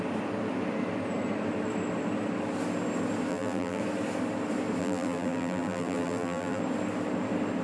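A steady low hum under an even hiss, unchanging throughout, with a faint high whine joining about a second in.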